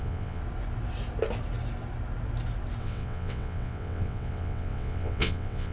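Trading cards being handled on a table: a few faint clicks and light card-on-card sounds, with one sharper click about five and a half seconds in, over a steady low room hum.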